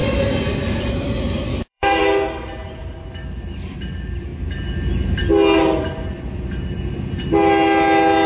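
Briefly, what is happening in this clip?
Double-stack container freight train rolling past, a steady heavy rumble of wheels on the rails.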